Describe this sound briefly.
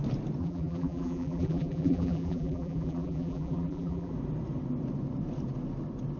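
Car driving slowly along a street: steady low engine and tyre rumble, with a few brief knocks and rattles.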